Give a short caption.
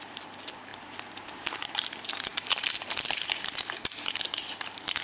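Printed foil wrapper crinkling and crackling as it is peeled off a Disney Princess surprise egg.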